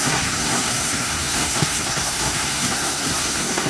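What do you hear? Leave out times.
Steam locomotive passing close by with a train of passenger cars.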